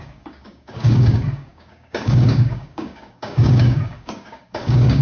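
Arctic Cat Mountain Cat snowmobile engine turned over by its recoil pull-starter, five hard pulls about a second and a quarter apart, each a short whirring burst. The engine cranks without firing, at wide open throttle, for a compression test with a gauge screwed into the spark-plug hole.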